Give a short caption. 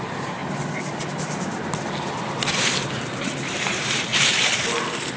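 Thin plastic bag rustling and crinkling in irregular bursts as a hand presses combed-out dog fur into it.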